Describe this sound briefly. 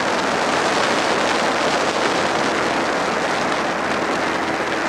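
Wind rushing over the microphone on a moving Suzuki SV650 motorcycle, with its V-twin engine running steadily underneath at cruising speed.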